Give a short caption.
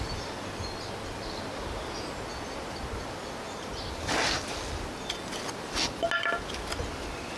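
Wooden mallet striking a chisel to chop waste out of a joint in soft pallet wood: a few harder knocks.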